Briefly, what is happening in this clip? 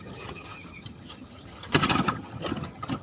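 Insects calling.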